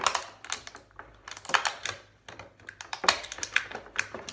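Scissors snipping and cutting through hard clear plastic blister packaging: a series of irregular sharp snips and plastic crackles.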